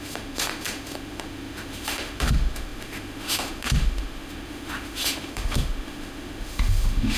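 A deck of oracle cards shuffled by hand and a card drawn: a string of sharp card snaps and flicks, with a few dull knocks about two and a half and three and a half seconds in and again near the end.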